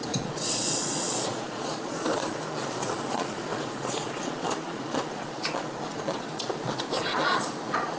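People chewing and crunching bites of shredded green papaya salad, with scattered small clicks and a brief hiss about half a second in.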